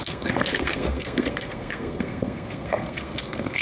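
A person chewing a mouthful of food, with many small, sharp wet clicks and smacks.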